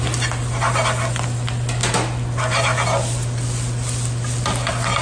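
Brussels sprout leaves sizzling in a hot frying pan as they are stirred with tongs and the pan is tossed, with a few short bursts of scraping from the tongs and pan.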